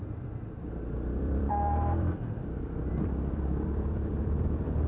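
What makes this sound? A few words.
motorcycle engine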